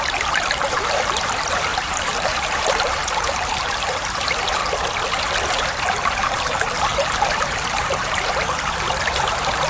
Villiers-le-Morhier, France - Drouette river
The Drouette river flowing quietly during a beautiful cold winter day.